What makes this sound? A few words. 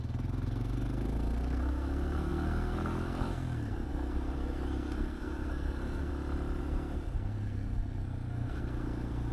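motorcycle engine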